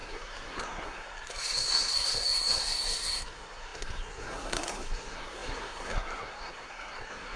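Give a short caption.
River Suir running high and fast, a steady rush of flowing water, with gusts of wind rumbling on the microphone. A few short, high-pitched sounds cut through it.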